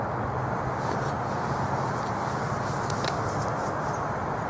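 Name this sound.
ambient noise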